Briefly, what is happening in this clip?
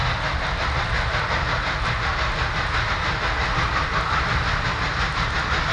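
Norfolk and Western steam train running on the rails: a steady low rumble.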